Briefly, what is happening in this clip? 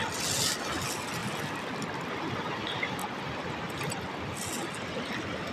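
Steady rushing of a river, with a few brief rustles of a plastic bag of soil and earthworms being handled.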